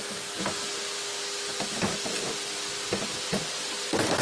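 Scattered light knocks and clicks over a steady hum and hiss, with a quick run of several louder knocks near the end.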